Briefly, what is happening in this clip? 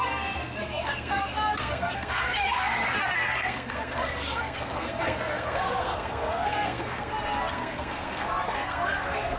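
Several high-pitched girls' voices shouting and calling out at once from the field and sidelines, overlapping with no clear words, with a steady low hum underneath.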